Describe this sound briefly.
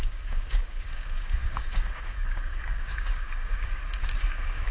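Steady, heavy rumble of wind buffeting the microphone.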